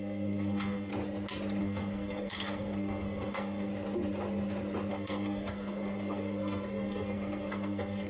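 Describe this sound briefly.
A laundry machine's electric motor running with a steady hum, with a few sharp clicks scattered through it.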